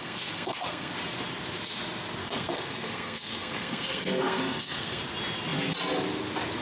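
A butcher's cleaver and knife knocking and scraping on a wooden chopping block as beef is cut and handled, with irregular sharp clicks and short metallic clinks.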